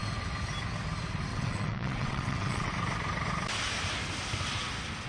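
Motorcycle and auto-rickshaw engines running in slow traffic as the vehicles drive through floodwater. About three and a half seconds in, a steady hiss of water spraying from the wheels joins the engine rumble.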